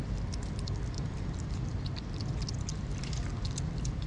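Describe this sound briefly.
Several kittens chewing and lapping wet cat food right at the microphone: many small, quick wet clicks and smacks. Beneath them runs a steady low rumble, louder than the eating.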